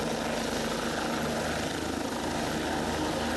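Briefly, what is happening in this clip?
Bell 429 GlobeRanger helicopter's twin turboshaft engines and four-blade rotor running steadily as it hover-taxis just above the ground: a continuous turbine whine over dense rotor noise.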